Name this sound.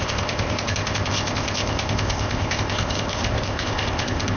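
bird claws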